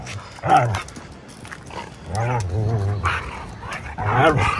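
Two dogs play-wrestling, one vocalizing with pitched growls and grumbles in several bursts: a short one near the start, a longer one of about a second midway, and another near the end.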